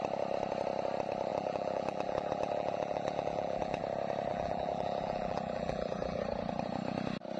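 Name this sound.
chainsaw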